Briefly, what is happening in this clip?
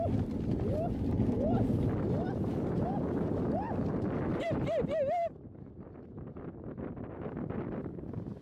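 Wooden dog sled running over snow-covered sea ice.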